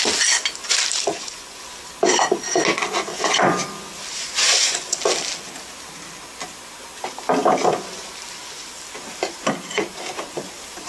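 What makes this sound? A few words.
clamps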